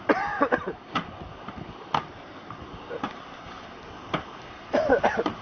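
Sharp clicks and knocks of a camera in a plastic waterproof pouch being handled, with a person's short vocal sounds near the start and again near the end, over steady background noise.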